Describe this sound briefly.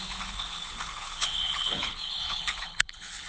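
Battery-powered toy train's small motor and gears whirring steadily as it runs along plastic track.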